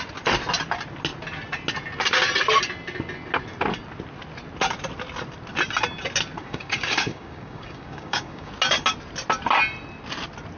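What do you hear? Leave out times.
Stainless steel cooking pot and lid clinking and knocking as it is handled.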